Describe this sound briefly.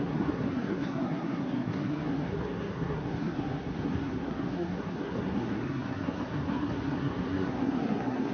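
Opel Vectra's engine idling steadily in an enclosed garage.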